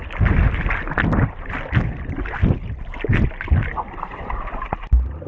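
Swimming-pool water heard from underwater: a muffled rush and gurgle of bubbles and water churned by a swimmer, with irregular low thumps and surges.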